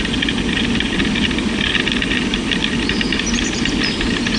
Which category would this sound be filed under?
Soundscapes > Nature